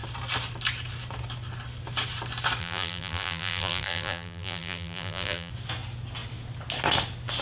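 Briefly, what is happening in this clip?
An Excel Blade craft knife cutting through foam board in short, scratchy strokes, trimming a square opening to size.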